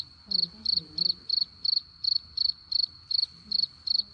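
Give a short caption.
Cricket chirping.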